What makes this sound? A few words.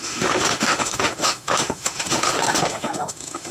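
plastic bottles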